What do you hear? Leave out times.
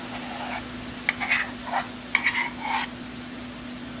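Metal spoon scraping mashed potato out of a small saucepan onto an enamel camp plate.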